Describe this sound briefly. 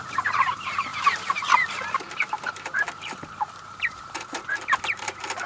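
A flock of young white broiler chickens peeping and clucking busily around their feed trough.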